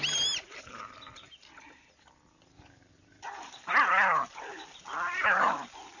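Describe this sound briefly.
Spotted hyena under attack from African wild dogs, crying out: thin high wavering calls early.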